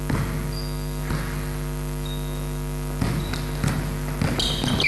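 Steady electrical mains hum, with a basketball bouncing on the gym floor twice early on and a run of dribbles in the last two seconds, joined by short high sneaker squeaks near the end.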